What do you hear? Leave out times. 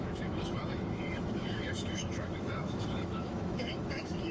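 Steady road and tyre noise inside the cabin of a 2011 VW Tiguan SEL at highway speed, the low-profile 50-series tyres on 18-inch wheels humming on the concrete interstate. Muffled talk runs underneath.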